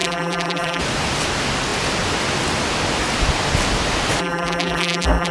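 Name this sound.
footsteps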